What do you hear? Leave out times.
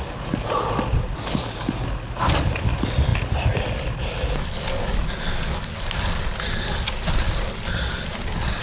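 A cyclist breathing hard in a steady, repeating rhythm while straining up a very steep paved climb on a heavily loaded bike, over low wind and tyre rumble on a handlebar-mounted camera.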